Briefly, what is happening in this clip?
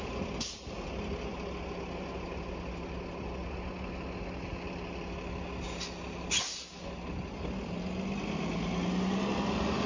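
City transit bus idling at the stop.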